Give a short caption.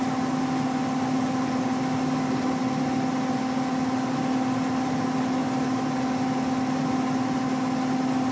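Gas furnace running with its blower fan on and the burners lit: a steady hum with a constant tone over an even rush of air.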